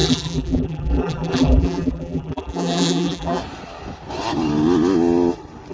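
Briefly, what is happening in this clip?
Dirt bike engines revving as riders accelerate around the track. Engine pitch climbs and drops with the throttle.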